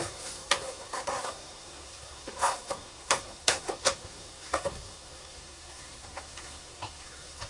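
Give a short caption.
A long rod working inside a PVC pipe float packed with spray foam.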